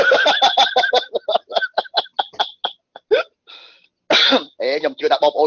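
A man laughing in a fast, even run of short bursts, then talking again about four seconds in.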